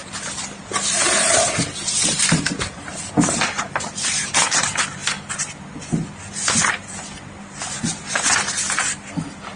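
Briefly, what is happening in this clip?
Pages of a thick bound book being flipped and turned by hand: a run of irregular papery swishes and rustles with the odd light flap.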